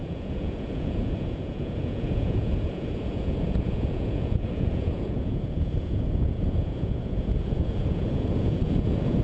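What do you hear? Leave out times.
Airflow of a paraglider in flight rushing over the microphone: a steady low rumble of wind.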